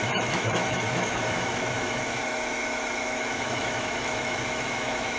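OTMT combo lathe/mill's milling spindle running steadily in its slow speed range, turning a 2-inch boring head that is taking a cut in a bore: a constant motor hum with a steady gear whine.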